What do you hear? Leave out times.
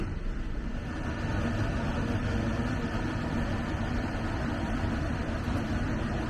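Interior running noise of the JR East E261 series Saphir Odoriko train.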